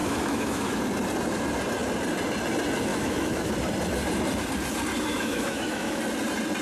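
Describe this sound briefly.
A long freight train of loaded wagons rolls past at speed behind a VL11 electric locomotive. The wheels rumble on the rail steadily, with a rhythmic clickety-clack over the rail joints and faint wavering wheel squeal.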